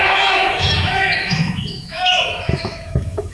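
A basketball being dribbled on a hardwood gym floor, with a quick run of bounces in the second half, under faint voices in the gym.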